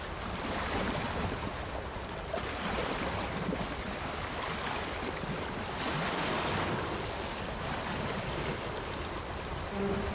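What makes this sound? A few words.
water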